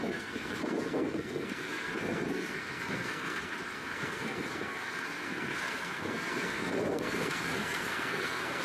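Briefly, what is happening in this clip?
Kubota DC-105X combine harvester running while it cuts and threshes rice: a steady diesel engine and machinery drone.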